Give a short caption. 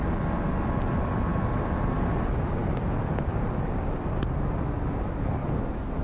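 Motorcycle on the move: steady wind rush over the microphone, with the engine's drone faintly underneath, shifting slightly in pitch.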